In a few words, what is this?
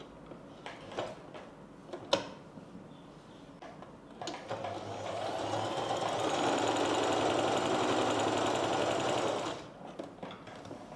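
sewing machine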